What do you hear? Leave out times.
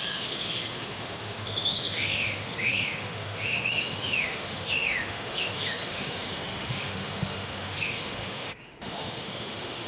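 Several small forest birds singing and chirping over a steady faint outdoor hiss.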